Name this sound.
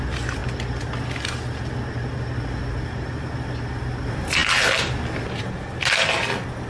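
plastic film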